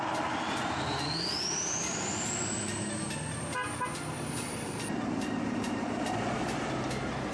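Trucks and traffic running by, with two short vehicle-horn toots close together about three and a half seconds in. A high whine rises steadily in pitch over about four seconds and cuts off suddenly.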